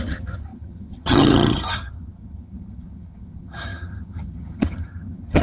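A man's rough, grunting exhale about half a second in, then a shorter grunt with a falling pitch near the end.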